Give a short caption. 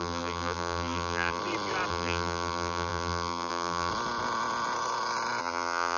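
Nitro engine of a Losi 8ight 1/8-scale RC truggy running.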